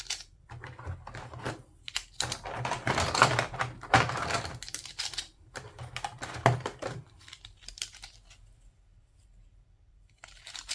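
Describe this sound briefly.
Hard plastic toy food pieces clicking and clattering against each other, with a clear plastic blister tray crinkling, as they are lifted out and handled. The sound comes in irregular bursts.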